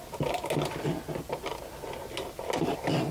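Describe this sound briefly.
A screwdriver loosening the terminal screws of a standard wall outlet, with irregular small clicks and scrapes of metal and plastic as the wires are worked free.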